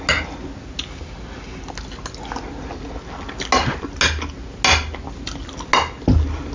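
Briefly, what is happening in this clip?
Close-up eating sounds: chewing and mouth smacks while eating smoked catfish stew with rice, mixed with a metal fork and spoon scraping and clinking against the plate. The sounds come as irregular sharp clicks and short smacks with quiet gaps between them.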